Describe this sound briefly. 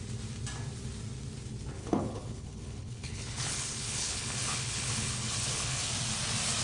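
A few sharp metal clanks of spatulas on a teppanyaki steel griddle, one ringing briefly.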